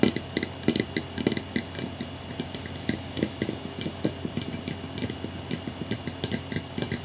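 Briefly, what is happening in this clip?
Long fingernails tapping on a small square glass mirror, making clicky glassy taps.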